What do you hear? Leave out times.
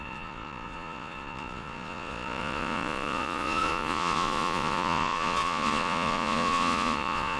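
Modified race car's V8 engine heard from inside the cockpit.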